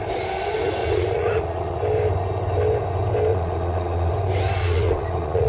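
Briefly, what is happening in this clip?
Huina RC wheel loader running, its electric motors giving a steady low hum.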